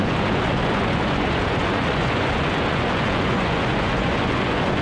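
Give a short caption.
Loud, steady static hiss from an analog FPV video link's audio channel, the sign of a lost or very weak signal from the plane.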